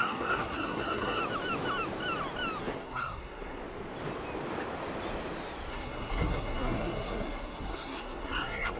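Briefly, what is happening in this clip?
Sea surf and wind along a sea wall.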